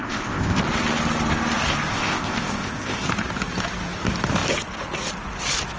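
A low, steady engine hum whose pitch shifts slightly about one and a half seconds in. In the second half it is joined by a run of sharp clicks and crunches, the loudest about four seconds in.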